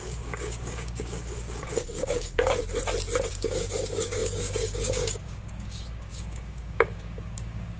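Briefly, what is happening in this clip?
Stone muller scraped back and forth over a flat grinding stone (sil-batta), grinding a wet spice paste.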